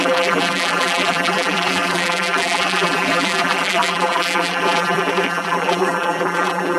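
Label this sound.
waterfall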